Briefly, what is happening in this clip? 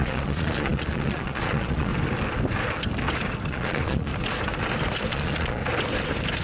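Raleigh Tekoa 29er hardtail mountain bike descending a dirt singletrack: constant wind rush on the microphone and tyre noise on dirt, with frequent knocks and rattles over bumps.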